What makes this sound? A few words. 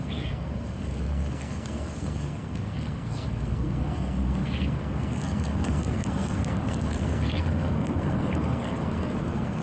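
guinea pig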